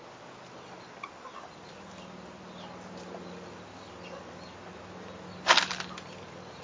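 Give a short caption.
Naked-neck silkie chickens clucking softly now and then.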